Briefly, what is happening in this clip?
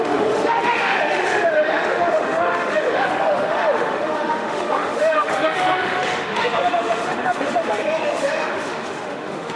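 Coaches and spectators shouting over one another in a large sports hall, many voices overlapping throughout. Occasional sharp thuds of kicks and punches landing cut through.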